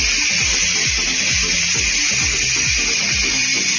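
Elite electric pressure cooker's steam release valve venting steam at the end of cooking, a steady loud hiss as the built-up pressure is let off by hand. A low repeated flutter runs under the hiss and dies away near the end.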